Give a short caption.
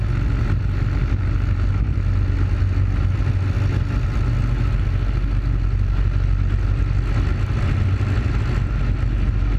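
Briggs & Stratton Animal single-cylinder four-stroke kart engine running at speed, heard onboard, holding a steady pitch with no lift or revving throughout.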